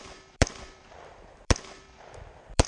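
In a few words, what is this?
rifle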